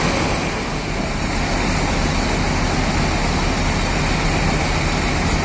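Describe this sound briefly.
Coach bus engine running steadily with a low rumble.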